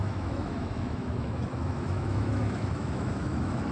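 Road traffic with a bus's diesel engine running steadily as the bus approaches and passes close by, over the general noise of cars and motorbikes.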